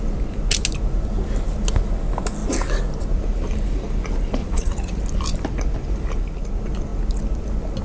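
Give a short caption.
Close-miked chewing and biting of shrimp-boil food (shrimp, sausage and eggs dipped in sauce), with many short, sharp, irregular mouth clicks.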